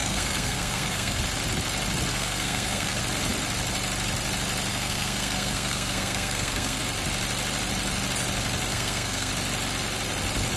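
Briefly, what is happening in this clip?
Sewing machine running steadily at speed, its needle stitching free-motion embroidery through hooped fabric.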